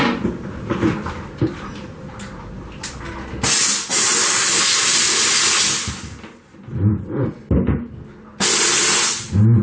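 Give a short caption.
Sauber Brilliance steam cleaner letting out two jets of steam.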